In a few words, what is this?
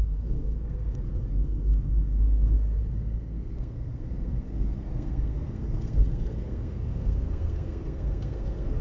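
breathing, car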